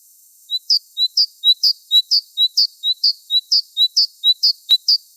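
Bird-like chirping in a fast, even rhythm of about two calls a second, each call a short lower note followed by a louder, higher chirp, about ten calls in all. It starts just under a second in and stops abruptly near the end, with no other sound around it.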